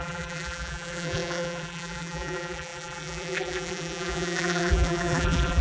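Roban EC145 800-size scale RC helicopter in flight: a steady rotor hum with a whine over it. It grows louder as the helicopter comes closer about four to five seconds in, with a few low thumps at the loudest point.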